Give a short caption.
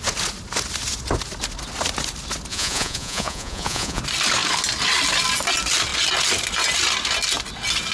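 Dry sticks and brush snapping and rustling as they are pulled and broken away by hand: irregular cracks and crackles, with some metallic clinks among them.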